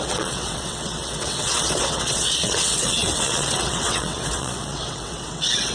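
Paper rustling as an LP's printed insert and paper inner sleeve are handled and the vinyl record is slid out of the sleeve, in irregular short rustles with a few light taps, busiest around two to three seconds in.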